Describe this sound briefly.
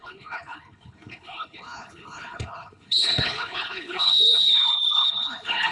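Referee's whistle.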